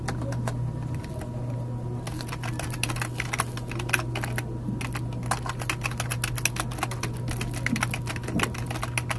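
Typing on a computer keyboard: quick, irregular key clicks, a few at first, then a steady run of typing from about one and a half seconds in until near the end, over a steady low hum.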